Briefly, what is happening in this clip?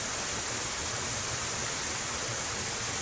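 Steady high hiss of forest ambience picked up by a trail camera's microphone, with no distinct animal call.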